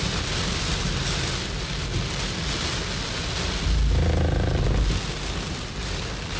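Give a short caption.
Heavy rain pelting a moving car's windshield and body, heard from inside the cabin as a steady hiss.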